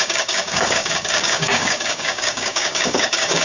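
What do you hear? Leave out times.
Small model Stirling engine running with a faint, rapid, even mechanical ticking.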